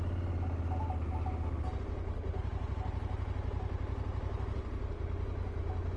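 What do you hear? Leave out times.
Motorcycle engine running steadily while riding along a road, with a couple of louder stretches.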